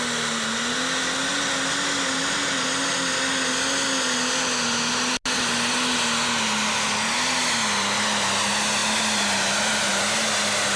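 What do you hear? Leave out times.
International pro stock pulling tractor's turbocharged diesel engine running loud at full throttle under heavy load as it drags a weight-transfer sled.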